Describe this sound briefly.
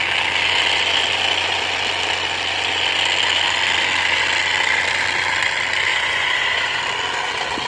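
A motor-driven machine running steadily.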